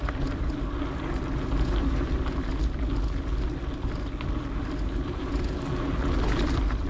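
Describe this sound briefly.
A mountain bike riding fast down a dirt singletrack: wind buffets the camera microphone in a steady deep rumble, and the tyres rumble over the dirt. The bike knocks and rattles a few times on bumps.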